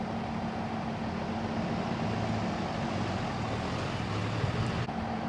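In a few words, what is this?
fire engine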